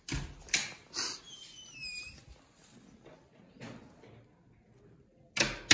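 A door in a small lobby being handled: several clunks and knocks in the first second or so, a short high squeak, then a louder clunk near the end.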